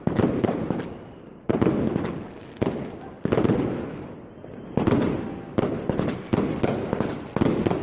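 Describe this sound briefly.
Aerial fireworks bursting overhead in a continuous, irregular barrage.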